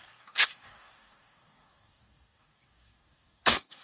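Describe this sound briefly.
Vepr 12 semi-automatic 12-gauge shotgun firing 00 buckshot.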